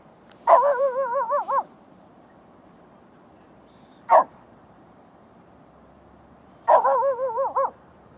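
Lhasa apso barking at deer: two drawn-out, wavering bark-howls of about a second each, roughly six seconds apart, with a single short bark between them.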